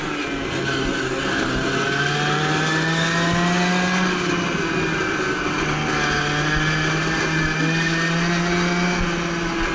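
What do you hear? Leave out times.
Small two-stroke strimmer engine powering a go-kart, revving up and dropping back again and again as the kart is driven.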